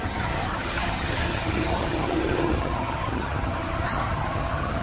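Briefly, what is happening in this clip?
City street traffic.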